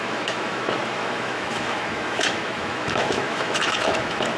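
Hard plastic blender base cover knocking and clicking against the motor housing as it is handled and fitted, in a few sharp taps with a cluster near the end, over a steady background hiss.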